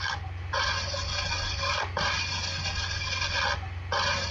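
Steady faint microphone hiss with a low electrical hum beneath it. The hiss drops out briefly twice, and there are a couple of short faint clicks, one just before the first dropout and one about two seconds in.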